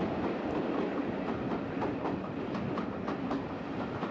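Passenger train hauled by a Class 37 diesel locomotive, with its English Electric V12 engine, heard from an open carriage window while running at speed: a steady rumble of the engine and wheels, broken by frequent clicks and knocks of the wheels over the track.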